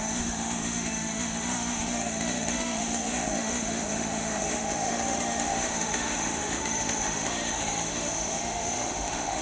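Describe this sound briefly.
Two-stroke chainsaw idling, blipped up to high revs several times in short bursts.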